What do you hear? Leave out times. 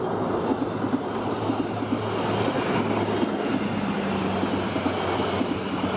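Diesel-hauled train of new stainless-steel passenger coaches passing close by.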